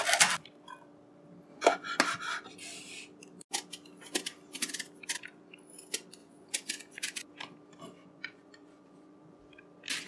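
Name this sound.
knife chopping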